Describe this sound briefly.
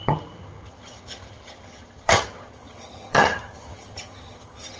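Sharp chopping strikes, like a knife or cleaver coming down on a cutting board: a few spaced blows.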